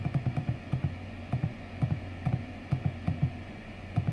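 Sangean HDR-15 clock radio's front buttons clicking, pressed repeatedly in quick runs and then single presses, stepping the preset number up while storing a station. A low steady hum lies underneath.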